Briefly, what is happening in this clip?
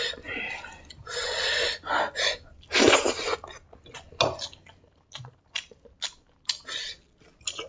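Close-miked eating by hand.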